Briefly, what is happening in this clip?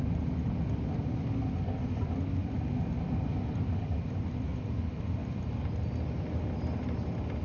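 Cummins ISL9 straight-six diesel and ZF Ecolife automatic transmission of a NABI 416.15 transit bus, heard from inside the cabin while driving, the engine rumble easing off and building again.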